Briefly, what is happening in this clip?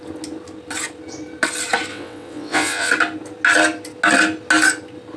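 Metal spoon scraping soft boiled raw-mango pulp off a steel plate into a plastic blender jar: a run of short scrapes and clinks of spoon on plate. A faint steady hum runs underneath.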